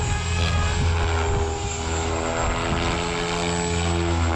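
Synergy 516 radio-controlled helicopter in flight, driven by a Scorpion 4020 brushless electric motor: a steady low rotor hum with a stack of even tones above it, holding the same pitch throughout.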